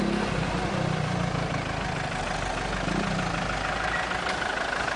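Engine of a fire-rescue vehicle idling steadily.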